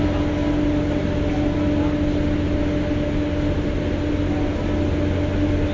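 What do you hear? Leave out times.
On-board diesel generator of a former 203 series passenger car running with a steady hum over a low rumble, heard inside the car.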